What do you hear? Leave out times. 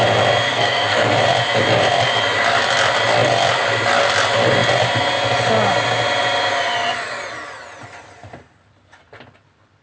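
Electric hand mixer running steadily with its beaters in cake batter.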